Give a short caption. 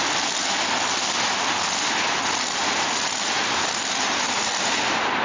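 Loud, steady machine noise, hiss-heavy and engine-like.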